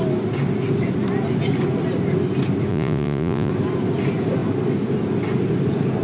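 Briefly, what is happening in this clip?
Cabin noise of an Airbus A330 taxiing: a steady low rumble and engine hum.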